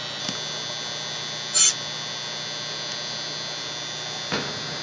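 Steady low hum in an indoor soccer hall, broken about one and a half seconds in by one short, sharp, loud burst of noise. Near the end a soccer ball is struck with a thud as a corner kick is taken.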